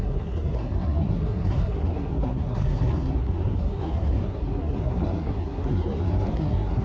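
R62A subway train running at speed: a loud, steady low rumble of steel wheels on the rails, with a few faint clicks in the middle.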